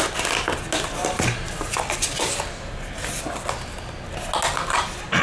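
Hands opening a cardboard trading-card hobby box: a string of short, uneven clicks, taps and scrapes of cardboard being handled and pried open.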